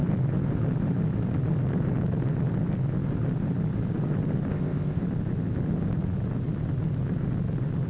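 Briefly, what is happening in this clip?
Atomic bomb airburst: a loud, deep, steady rumble.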